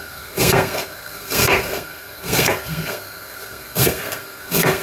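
Kitchen knife dicing an onion on a wooden cutting board, the blade knocking on the board about once a second, five times.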